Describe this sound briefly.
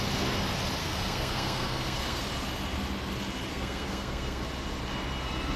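Steady drone of a package MBR sewage treatment plant's machinery running, a low hum with a thin high whine over it.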